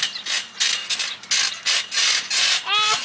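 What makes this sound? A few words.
trampoline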